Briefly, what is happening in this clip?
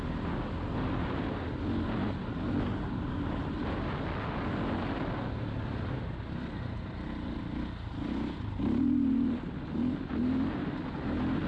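2001 KTM EXC 400's single-cylinder four-stroke engine running under way, its revs rising and falling.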